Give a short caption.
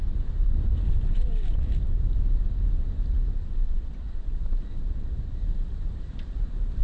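Wind buffeting the microphone, a loud steady low rumble.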